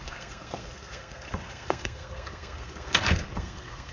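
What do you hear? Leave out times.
Steady outdoor background hiss with a faint trickle of water.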